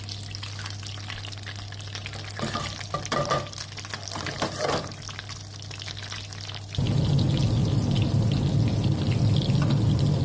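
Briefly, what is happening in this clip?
Butter foaming and sizzling steadily in a hot frying pan on a gas burner.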